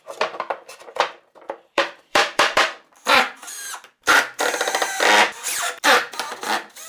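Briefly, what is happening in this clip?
Cordless drill running.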